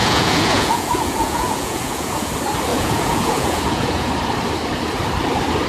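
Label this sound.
river rapids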